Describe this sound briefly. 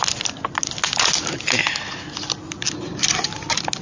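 Clear plastic packaging crinkling and crackling while it is handled, with a series of sharp clicks and snaps.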